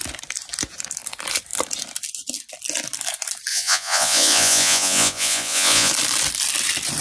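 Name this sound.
plastic wrapping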